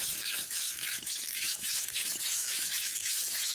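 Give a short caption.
Close-miked crunchy chewing, a dense crackle in the high end, in two long bouts.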